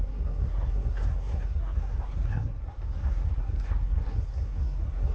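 Steady low rumble of a bus's engine and tyres, heard from inside the cabin at the front, with scattered light rattles and knocks.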